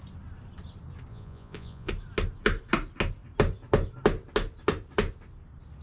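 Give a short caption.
Hammer driving nails into a house wall while siding is installed.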